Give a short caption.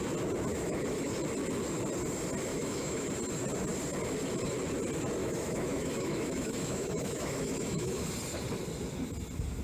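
Tokyu stainless-steel electric commuter train running past: wheels rumbling on the rails with a steady high-pitched wheel squeal.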